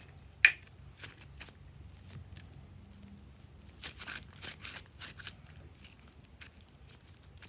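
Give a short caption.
Glossy slime being handled and pulled out of its plastic jar by hand.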